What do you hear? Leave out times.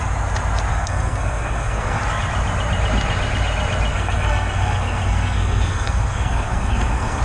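Small Daiwa fishing reel being worked by hand after cleaning and reassembly.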